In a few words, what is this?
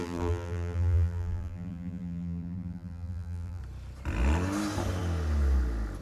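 car engine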